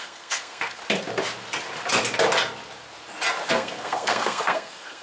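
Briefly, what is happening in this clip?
Irregular knocks, clatters and scrapes of hand tools and a plastic wheel trim being handled, as a socket wrench is fitted onto the wheel nuts of a car's steel wheel.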